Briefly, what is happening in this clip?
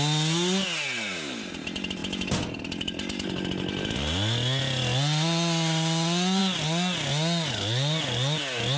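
Two-stroke chainsaw cutting branches to length, revving up and dropping back again and again, its pitch rising and falling with each cut.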